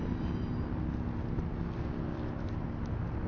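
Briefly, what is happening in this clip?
Union Pacific double-stack container train rolling past: a steady rumble of wheels on rail, with scattered sharp clicks.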